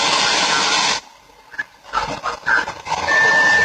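Handheld butane torch burning with a steady hiss as it heats a dab rig's nail. The hiss stops a little over a second in, then comes back in short bursts and a steady stretch, with a thin high whistle near the end.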